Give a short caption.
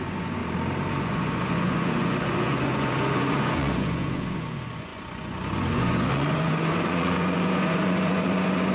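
A vehicle engine revving hard under load while a van is pulled out of deep mud.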